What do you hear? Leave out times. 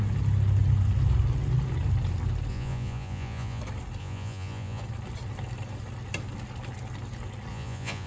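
Tinola (chicken soup) broth simmering in a pan, a steady low rumble.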